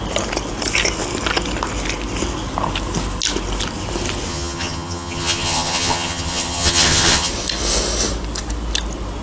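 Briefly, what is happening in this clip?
Close-miked chewing of a mouthful of food, with wet mouth clicks and smacks.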